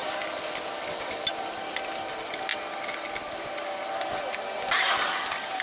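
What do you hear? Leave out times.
Scattered sharp metallic clicks and taps of hand-removed oil and coolant line fittings on a turbocharger.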